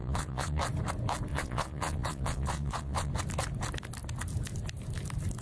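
Rabbit crunching on a raw carrot, a rapid, even series of crisp bites about five a second, stopping abruptly near the end.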